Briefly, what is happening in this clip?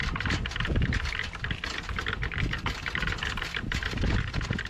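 Portable belt-driven concrete mixer running, with concrete mix and gravel tumbling in its steel drum as a dense, steady rattling clatter over the low drone of its motor.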